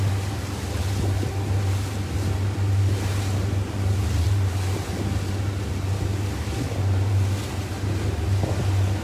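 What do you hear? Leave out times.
A boat's engine drones steadily, with water washing past and wind buffeting the microphone.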